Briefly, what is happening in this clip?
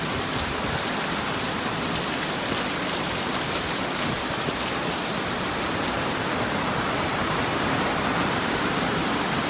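Heavy rain pouring down steadily, an even hiss, in a downpour that has flooded the river up to the cabin.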